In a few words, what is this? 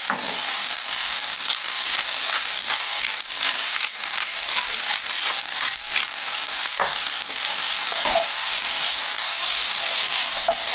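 frying vegetables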